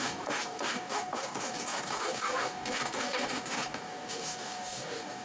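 A run of quick, dry scratching strokes, many in a row for about four seconds, then thinning out toward the end.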